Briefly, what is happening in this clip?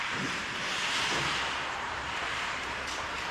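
Ice rink sound during a hockey game: a steady hiss of skates scraping the ice over a low rumble, with a few sharp clacks from sticks and puck.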